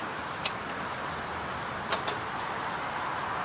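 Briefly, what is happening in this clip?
Four sharp clicks over a steady hiss as a round portable kerosene heater is being lit by hand.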